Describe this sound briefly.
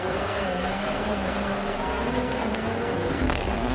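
Rally cars' turbocharged four-cylinder engines revving hard, the pitch rising and falling again and again through gear changes and lifts as the cars pass.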